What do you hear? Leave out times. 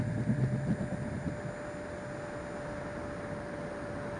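Electric ducted fan of a Freewing L-39 Albatros RC jet spooling up for take-off.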